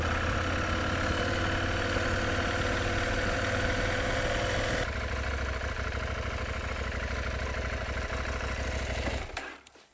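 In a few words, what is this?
motorcycle engine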